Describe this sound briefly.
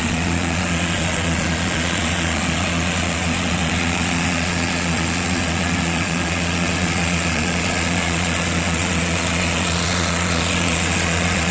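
Kubota DR120 rice combine harvester running while it cuts rice, a steady engine hum with the clatter of the machinery.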